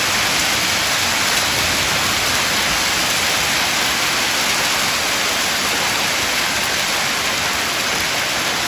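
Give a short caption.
Heavy rain mixed with small hailstones pelting a wet concrete yard: a steady, dense hiss of countless impacts.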